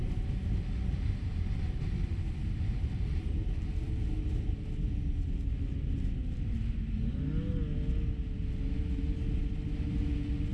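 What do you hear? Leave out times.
Snowmobile engine running at steady trail speed over a heavy low rumble.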